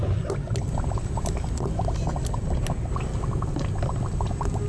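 Besan-battered potato chops deep-frying in hot oil in a kadai: steady sizzling with many small, irregular crackling pops.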